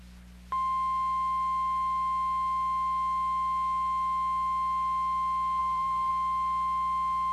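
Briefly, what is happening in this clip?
NOAA Weather Radio's 1050 Hz warning alarm tone.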